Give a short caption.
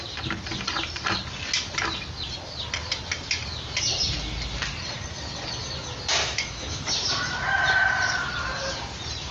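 Small animals rustling through grass, with scattered clicks throughout.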